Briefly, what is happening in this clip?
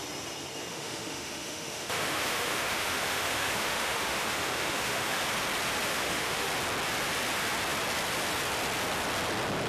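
F/A-18F Super Hornet's twin turbofan jet engines running on a carrier catapult with a steady high-pitched whine.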